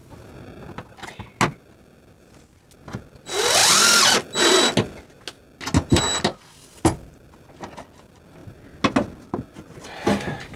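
DeWalt cordless drill running in a few short bursts, its motor pitch rising as it spins up, driving screws into the wall. A sharp click comes about one and a half seconds in, and knocks and clicks of handling come between the bursts.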